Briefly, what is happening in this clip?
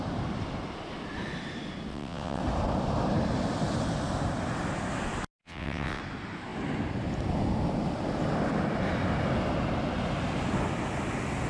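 Atlantic surf breaking on a sandy beach.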